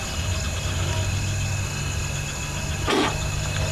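Steady night insect chirring over a low hum, with one brief, loud noise about three seconds in.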